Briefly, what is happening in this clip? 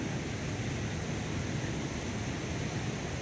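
Steady running water of a creek, with a constant high-pitched hiss over it.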